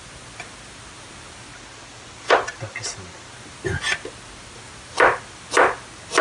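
Chef's knife chopping fresh ginger on a cutting board: a few light knocks partway through, then three sharp chops about half a second apart near the end.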